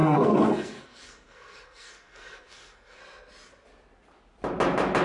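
A girl screaming loudly, her voice wavering, for under two seconds before it cuts off abruptly. Near the end comes a quick run of sharp knocks on a door.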